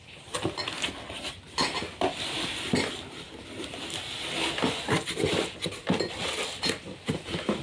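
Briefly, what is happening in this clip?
Glass drinking glasses clinking against each other in a cardboard box as its flaps are folded shut and the box is shifted on the table, with scattered knocks and cardboard scraping between them.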